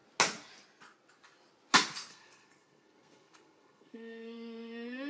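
Two hammer blows on a metal lock, about a second and a half apart, each a sharp strike with a short ring. Near the end comes a held, hummed voice note that then climbs steeply in pitch.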